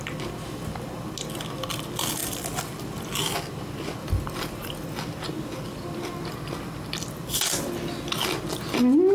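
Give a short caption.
Close-miked chewing of crispy fried chicken and raw green onion: a steady run of small wet clicks and crunches.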